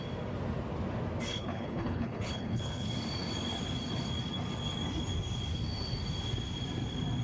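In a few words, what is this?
train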